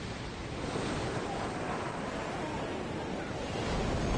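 A huge burst of water, hitting suddenly and then going on as a long, loud rush of churning water and falling spray, with a deep rumble swelling near the end.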